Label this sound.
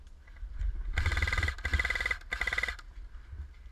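airsoft gun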